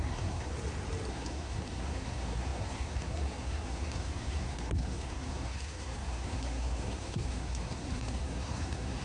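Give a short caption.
Steady rain falling on a river, an even patter of drops with scattered small ticks.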